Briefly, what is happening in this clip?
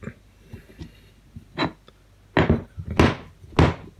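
Machined aluminium engine parts knocked and set down on a wooden workbench during assembly.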